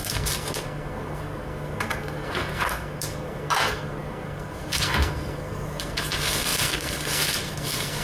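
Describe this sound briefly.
Pencil and pen scratching on paper over a tabletop, with irregular sharp clicks and knocks as rulers are handled and laid down, over a steady low hum.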